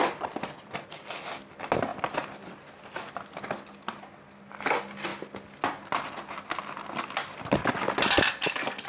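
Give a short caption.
Hands opening the toy engine's packaging: irregular clicks, knocks and crinkling.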